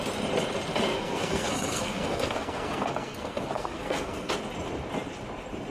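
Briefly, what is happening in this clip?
Narrow-gauge passenger coaches rolling past, their wheels clicking irregularly over the rail joints.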